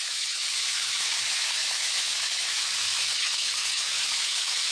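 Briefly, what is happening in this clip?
Whole seasoned catfish deep-frying in hot oil in a wok.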